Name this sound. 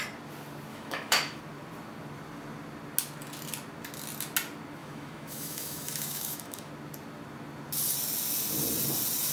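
film camera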